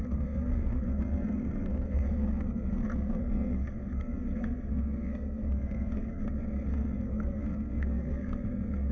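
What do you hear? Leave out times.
Wind rumbling on a bike-mounted action camera's microphone while cycling, with tyre and road noise.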